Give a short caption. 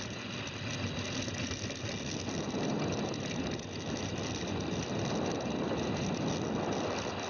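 Tamiya F101 radio-controlled F1 car running, heard from a camera mounted on the car: the electric motor and gears whine, rising in pitch as it speeds up, over a steady rattle of the chassis and tyres on the track.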